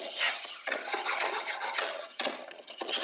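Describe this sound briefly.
Wooden marking gauge drawn along the edge of an oak strip, its steel pin or blade scratching and scoring the wood in several short passes.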